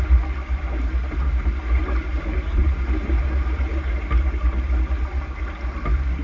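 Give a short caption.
Water rushing along the hull of a sailboat under sail, with wind buffeting the microphone in a heavy low rumble.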